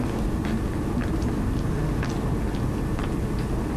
Krekova ulica, Tyrševa ulica, Maribor, Slovenia - corners for one minute
one minute for this corner - krekova ulica and tyrševa ulica
7 August 2012, ~22:00